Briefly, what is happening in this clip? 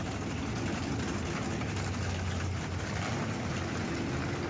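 Holden HQ Monaro's 632 cubic-inch big-block Chevrolet V8 idling loudly and steadily at the drag strip start line, with no hard revving.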